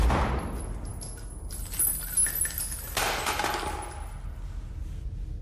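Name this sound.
gunfire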